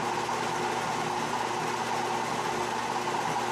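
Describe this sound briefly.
Atlas metal lathe running steadily under power, a carbide tool taking a finishing turning pass on a die-cast zinc handwheel: a steady machine hum with a hiss above it.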